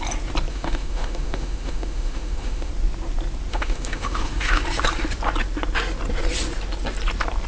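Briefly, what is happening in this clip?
Hubba Bubba bubble gum being chewed close to a clip-on microphone.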